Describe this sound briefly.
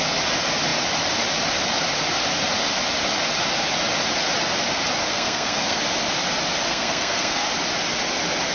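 Shallow, rocky mountain river rushing steadily over stones and boulders, a constant even wash of water.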